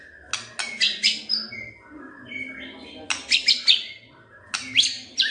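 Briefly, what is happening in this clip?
Male white-rumped shama singing a run of loud, varied whistled phrases separated by short pauses.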